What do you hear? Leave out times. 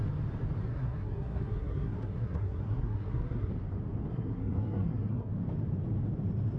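Casey Jr. Circus Train ride running along its track, heard from the back car.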